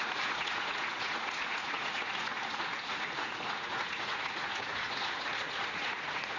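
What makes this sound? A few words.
applause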